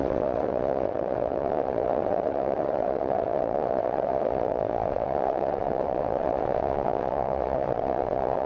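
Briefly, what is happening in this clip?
Adventure motorcycle riding along a rough dirt track, heard from on board as a steady mix of engine and wind noise that stays even throughout.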